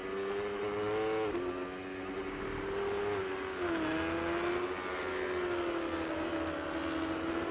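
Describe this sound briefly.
Engine of a 300-class supersport race motorcycle heard from its onboard camera at racing speed.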